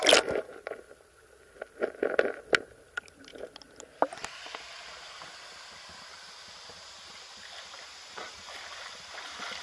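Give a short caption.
Shallow river running over a pebble bed, a steady gurgling flow. A few loud splashes from wading through it stand out.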